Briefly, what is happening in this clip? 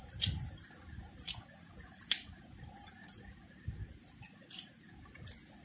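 Small knife cutting and peeling a scallion stalk by hand.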